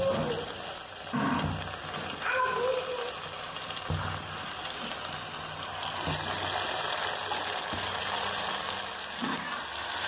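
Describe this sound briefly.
Breaded onion rings deep-frying in hot oil.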